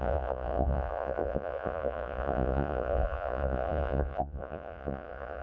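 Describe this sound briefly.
Muffled underwater sound in a swimming pool, heard through a submerged camera.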